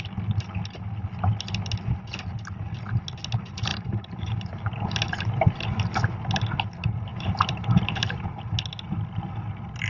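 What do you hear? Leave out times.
Fat bike riding over a snow-covered trail, heard from a camera mounted on the bike. The wide tyres roll over snow with a steady low rumble, and the bike gives many sharp clicks and rattles.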